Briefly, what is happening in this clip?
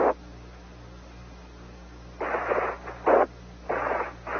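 Bursts of static and hiss on the mission-control radio loop, narrow like a radio channel, coming in three groups.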